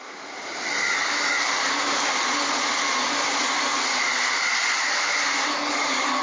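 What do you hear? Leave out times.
A train running past.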